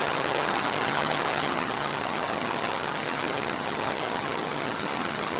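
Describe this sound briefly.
Shallow rocky stream rushing over stones, loud and steady.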